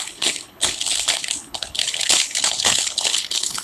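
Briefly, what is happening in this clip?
Plastic wrapper of a packaged brownie crinkling and crackling in the hands as it is handled and pulled open. The crackling comes in irregular bursts.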